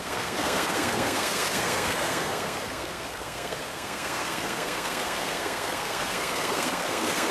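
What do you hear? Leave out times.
Ocean waves breaking on a beach.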